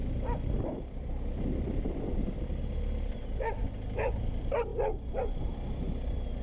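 A dog barks in short sharp yaps, once or twice about half a second in and then about five times in quick succession from three and a half to five and a half seconds in. Under the barks is the steady low running of a motorcycle at town speed, with wind noise.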